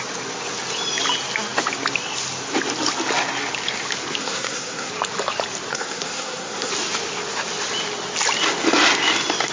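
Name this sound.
water splash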